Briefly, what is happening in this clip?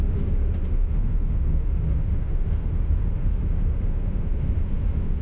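MAN 18.350 Modulo bus heard from inside the cabin, running on the highway: a loud, steady low rumble of engine and road noise, with the engine's pitch rising and falling now and then.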